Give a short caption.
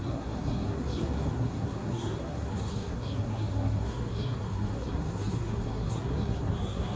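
Outdoor ambience: a steady low background hum, with short high chirps and a few thin, high ringing tones scattered throughout, like small birds and a wind chime.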